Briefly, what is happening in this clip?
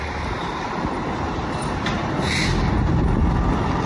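Fire trucks' diesel engines running as they roll slowly past one after another.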